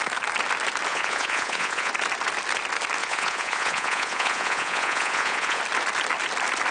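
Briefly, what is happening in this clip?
Studio audience applauding steadily in welcome, a dense, even clapping that starts at once and holds at the same level throughout.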